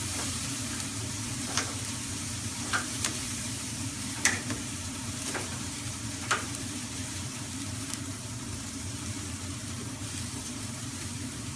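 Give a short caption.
Lamb mince lule kebabs sizzling steadily on skewers over a grill on full blast, over a steady low rumble.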